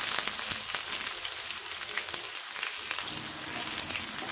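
Sliced onions with dried red chillies, bay leaves and cumin sizzling in hot mustard oil in a frying pan, stirred with a wooden spatula: a steady hiss with scattered crackles and the odd tap of the spatula.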